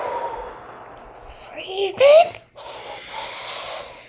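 Two people breathing slowly and audibly in a calming breathing exercise: a long exhale blown out through the mouth, then, after a few spoken words, a long breath drawn in through the nose.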